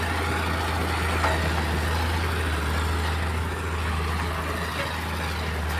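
Heavy diesel engine of earthmoving equipment running steadily, a deep even drone.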